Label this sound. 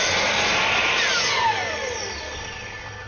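miter saw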